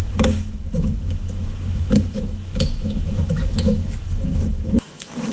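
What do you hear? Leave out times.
Clicks and light knocks of computer parts being handled inside a steel PC case, over a steady low rumble.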